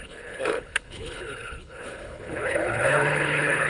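The electric 450-size motor and propeller of an E-flite Mini Pulse XT model plane spinning up with a rising whine about two and a half seconds in, then running steadily.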